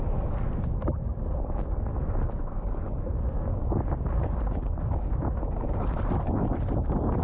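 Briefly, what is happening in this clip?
Wind rushing over a helmet-mounted camera's microphone on a fast downhill mountain bike descent, mixed with the frequent knocks and rattle of the bike and its tyres on a wet, muddy track.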